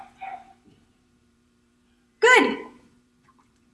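A woman's voice says the dog-training marker word "good" once, sharply and with a falling pitch, about two and a half seconds in. A faint, steady low hum sits underneath throughout.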